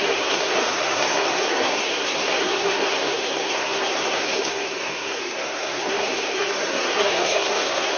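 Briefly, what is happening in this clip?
Dyson DC41 Animal upright vacuum cleaner running steadily, its brush roll making an unusual noise over the motor, which the owner takes as a sign the brush roll needs cleaning out again.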